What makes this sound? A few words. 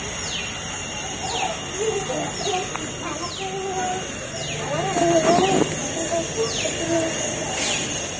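bird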